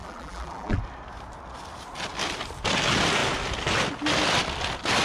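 Greenhouse plastic film and tie-down rope being handled and pulled: a single knock about half a second in, then several loud bursts of rustling and scraping.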